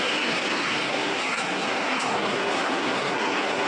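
Steady rushing outdoor noise with no clear pitch, with two faint clicks about a second and a half and two seconds in.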